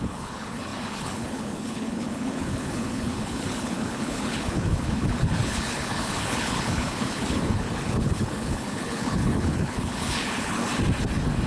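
Eurocopter EC135 P2+ helicopter running on the pad with its rotors turning, still on its skids: the twin turboshaft engines and enclosed Fenestron tail rotor whine steadily over the rhythmic beat of the main rotor blades.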